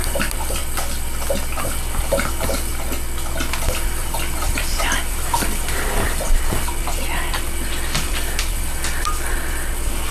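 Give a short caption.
A small terrier playing with a rubber ball on a couch: scattered faint rustles and taps over a steady low hum.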